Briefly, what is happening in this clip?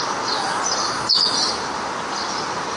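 Small birds chirping in short, scattered calls over a steady background hum of outdoor noise.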